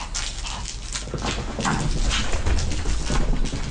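Dogs playing: a rapid run of clicks and patters from paws and claws, growing louder with heavier low thuds about halfway through.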